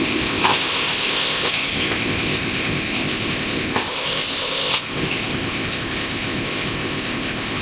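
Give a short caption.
Automatic spray-painting machine running with a steady mechanical hum, its spray guns hissing, the hiss cutting in and out several times. A few light knocks.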